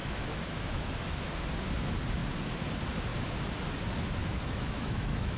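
Heavy thunderstorm rain falling on woodland trees, a steady even hiss.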